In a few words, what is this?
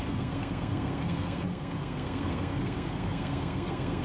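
beet washer bucket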